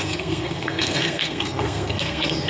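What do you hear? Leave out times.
A hand mixing a watery rasam mixture of ground spice paste, tomatoes and herbs in a steel bowl: faint soft splashing with scattered small clicks, over a faint steady hum.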